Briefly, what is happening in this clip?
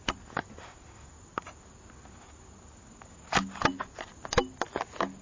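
Crickets chirring steadily in a high, unbroken band.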